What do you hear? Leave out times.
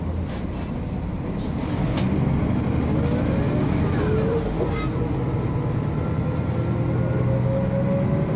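MAN NG 262 articulated bus running under way.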